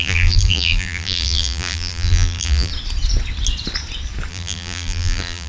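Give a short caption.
Songbirds chirping and singing in short phrases, busiest in two spells.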